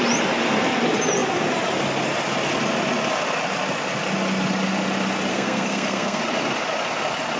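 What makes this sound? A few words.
forklift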